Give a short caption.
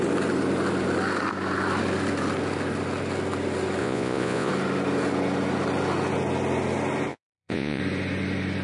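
Skateboard wheels rolling fast on rough asphalt down a hill: a dense, steady rumble.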